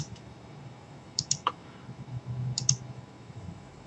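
Computer mouse clicking as points are picked on screen: about four clicks, each a quick press-and-release pair, roughly one every second and a half, over faint room noise.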